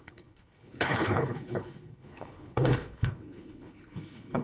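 Steel F-clamp being handled on wooden boards: its sliding jaw clanks and rattles on the bar and it knocks against the wood. There are two louder clatters, one about a second in and one near the three-second mark, with lighter clicks between.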